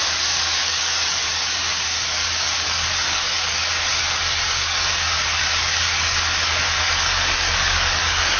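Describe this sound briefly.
Steady hiss of escaping steam from a Baldwin 2-8-2 steam locomotive, with a low rumble underneath and no clear exhaust beat.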